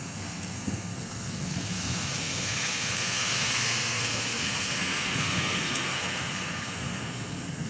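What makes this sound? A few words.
thunderstorm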